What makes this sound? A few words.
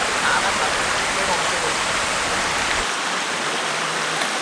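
stream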